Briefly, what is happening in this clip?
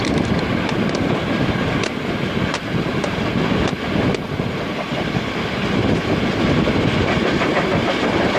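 Ride behind a steam locomotive, the BR 03 Pacific 03 2204, heard from a coach of its train.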